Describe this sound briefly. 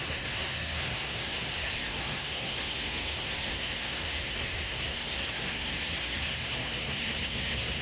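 Steady rushing of water from a stone waterfall cascading over rock ledges into a pond.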